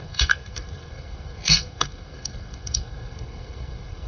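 Plastic LEGO bricks clicking as they are pressed together by hand: about six short, sharp clicks, the loudest a little before halfway.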